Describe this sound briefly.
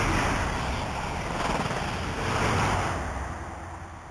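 Trains passing through a station at speed.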